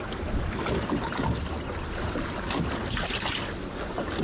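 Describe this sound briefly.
Wind buffeting the microphone, with several short knocks and splashes as a perch is dropped into a boat's water-filled livewell and the livewell lid is handled.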